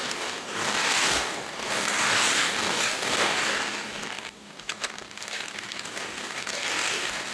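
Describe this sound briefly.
A tarp being spread and handled.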